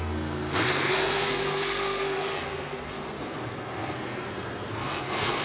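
Monster truck's supercharged V8 revs up sharply about half a second in, holds a high steady pitch for about two seconds, then keeps running loud and rough. A steady low drone comes before it.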